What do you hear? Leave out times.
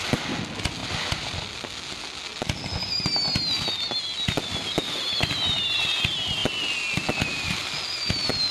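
Fireworks display: a dense, continuous run of shell bursts and crackling.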